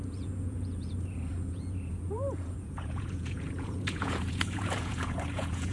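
Splashing and sloshing in shallow muddy water as someone wades along a flooded rice-field channel, irregular splashes starting about three seconds in. A few short chirps come before it.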